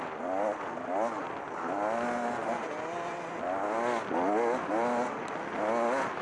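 Dirt bike engine revving up and down over and over as the throttle is worked through the terrain, its pitch rising and falling several times.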